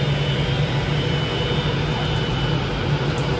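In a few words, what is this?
train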